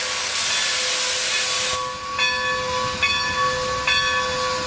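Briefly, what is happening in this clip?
Strasburg Rail Road No. 90, a 2-10-0 steam locomotive, working past with a loud steady hiss of steam.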